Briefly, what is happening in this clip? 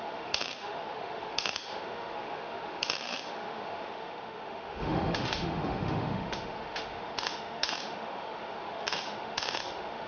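Metalwork on a steel car firewall being plug-welded in.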